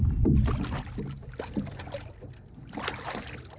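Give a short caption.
Low rumble of a passing boat's outboard motor at idle, with scattered splashes and knocks as a bass is played and brought into the boat.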